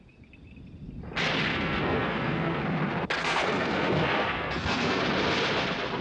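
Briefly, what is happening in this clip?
Thunderstorm: a low rumble of distant thunder.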